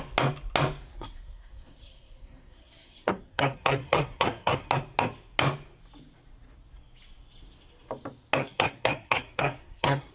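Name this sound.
chisel and mallet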